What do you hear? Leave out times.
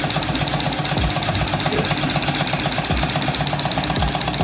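Homemade tin-can Stirling engine running steadily on a camping sterno with a rapid, even mechanical clatter, driving a small belt-driven generator.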